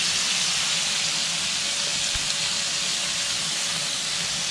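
Lobsters sizzling with a steady hiss on the hot ridged plate of a George Foreman electric grill as liquid from a bottle is poured over them.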